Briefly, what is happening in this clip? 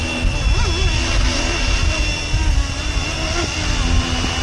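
Flywing FW450 electric RC helicopter in flight: the rotor and motor make a steady whirring whine whose pitch wavers up and down.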